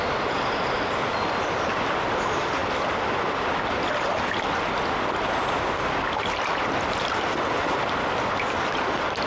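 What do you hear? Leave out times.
River water running steadily.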